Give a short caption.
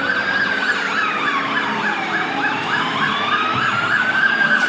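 Two fire truck sirens.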